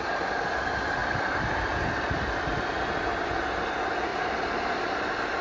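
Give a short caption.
An RC model truck's sound unit plays a steady truck engine sound.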